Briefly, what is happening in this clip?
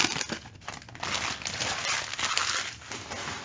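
A stack of Panini Mosaic basketball trading cards handled and sorted through by hand.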